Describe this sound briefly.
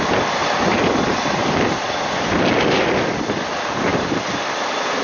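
Airliner jet engines roaring on the runway, mixed with gusty wind buffeting the microphone in uneven low rumbles.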